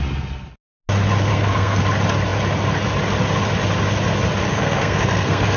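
Engine of rice-harvesting farm machinery running steadily. It drops out abruptly about half a second in and, after a short silence, returns as a steady low hum.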